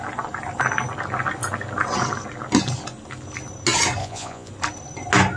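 Metal ladle stirring a kadai of bubbling chana dal with potatoes: liquid sloshing and bubbling with scattered clinks of the ladle on the pan, and one sharp knock of ladle against pan about five seconds in.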